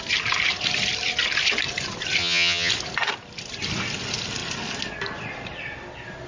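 Water running and splashing in a kitchen sink, with scattered clicks and knocks of wet dishes being set into a plastic dish-drying rack. The water noise falls away about three-quarters of the way through.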